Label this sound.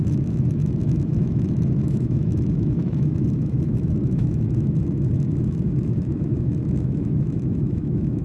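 airliner cabin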